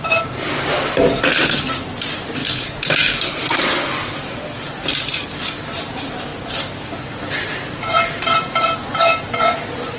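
Dry roasted nuts and seeds tipped into a plastic blender jar, rattling in a cluster of sharp strikes from about a second in. Before and after this come quick runs of light ringing clinks, like a spoon tapping a plate.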